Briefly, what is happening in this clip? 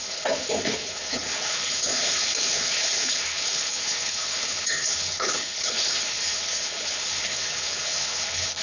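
Tomato masala sizzling in a metal karai, with a spatula stirring and scattered sharp clicks as it strikes the pan.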